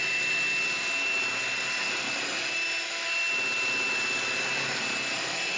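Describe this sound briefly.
Electric hand mixer switched on and running at a steady speed, its twin beaters whisking vanilla instant pudding mix into milk in a large bowl, with a steady high motor whine.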